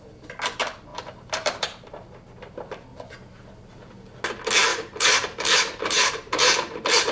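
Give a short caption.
Socket ratchet driving in the screw of a snowblower engine's plastic side access cover.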